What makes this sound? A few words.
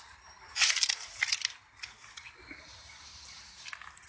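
bird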